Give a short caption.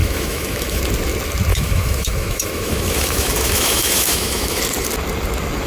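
Low, buffeting rumble of wind on the microphone.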